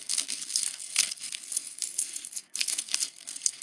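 Beads of a long necklace and a tangle of costume jewelry clicking and jangling together as the necklace is dragged and untangled from the pile, many quick irregular clicks.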